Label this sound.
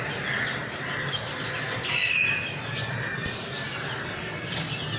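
bird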